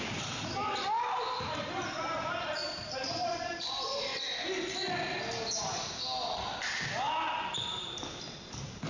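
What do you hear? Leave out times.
A basketball bouncing on a hardwood gym floor during play, with players' indistinct shouts and calls echoing in the large hall.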